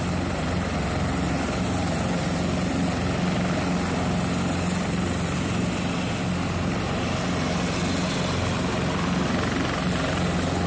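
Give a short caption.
Large military helicopters running on the ground: a loud, steady turbine and rotor drone with a low hum underneath.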